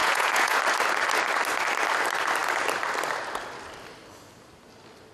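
Audience applauding in welcome, many hands clapping at once; the clapping thins and dies away about three to four seconds in.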